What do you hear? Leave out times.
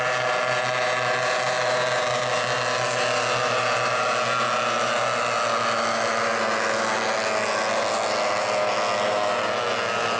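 Several C-class racing outboard hydroplanes running at high revs on the race course. Their two-stroke outboard engines sound together in overlapping pitches that rise and fall as the boats speed along and turn.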